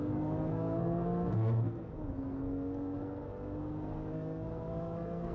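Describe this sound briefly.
Porsche GT3's flat-six engine heard onboard at speed, its pitch climbing through each gear and dropping at each upshift.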